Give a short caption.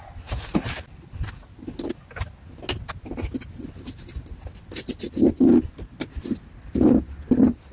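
Orange plastic tile-leveling caps being set and screwed down onto their posts on ceramic floor tiles: irregular clicks, rattles and scrapes of plastic on tile.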